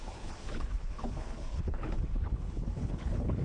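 Wind buffeting the microphone on a small wooden boat on a river, a dense, steady low rumble with a few faint knocks.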